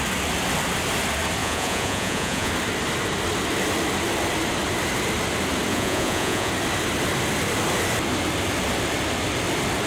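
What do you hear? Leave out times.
Boeing C-17A Globemaster III's four Pratt & Whitney F117 turbofans running at high power in reverse thrust to back the aircraft up, a loud steady jet roar.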